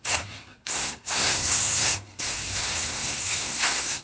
Sound effects > Objects / House appliances
insect repellent spraying
Various sprays of insect repellent from nearly exhaust can at a distance od 10-15 centimeters. The spray is close to the skin and can be used to mimic hairspray, spray paint o similar pressurized or compressed cans.
hair, spraying, air, aerosol, pressure, repellent, spray, hairspray, insect, appliances, paint, can, deodorant, spraycan